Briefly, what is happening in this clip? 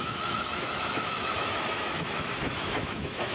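South Western Railway Class 701 electric multiple unit passing close by, its wheels clicking over rail joints.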